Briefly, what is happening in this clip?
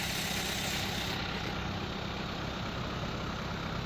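Recovery crane's heavy diesel engine idling steadily, a low, even running sound that does not change.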